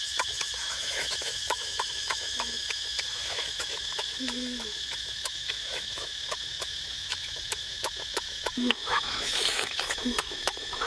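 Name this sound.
human voice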